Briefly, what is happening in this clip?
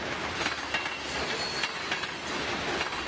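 Freight cars of a long manifest train rolling past, their wheels clattering over the rails.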